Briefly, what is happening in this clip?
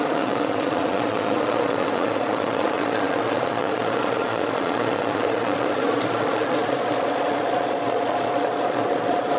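1K62 metal lathe running steadily, its headstock gearing giving a constant, even hum while the cutter turns a metal ring, starting on the inside diameter.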